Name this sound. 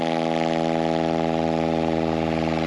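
engine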